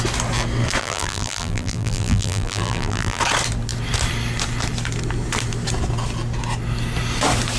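Wrapped trading card packs rustling and crinkling as they are lifted out of a cardboard box and stacked, with scattered soft taps and clicks. A steady low hum sits underneath.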